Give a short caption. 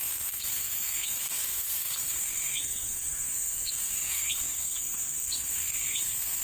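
Open-country ambience.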